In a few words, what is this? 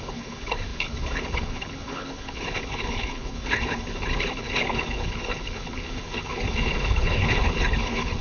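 wind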